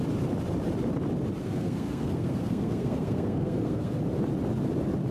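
Waves breaking and washing up a sandy beach, with wind buffeting the microphone. It is a steady, dense noise with no breaks, heaviest in the low range.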